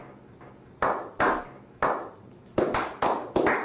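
A slow clap from a small group of men: single sharp hand claps that ring out and die away, about a second apart at first, then quickening to several a second near the end.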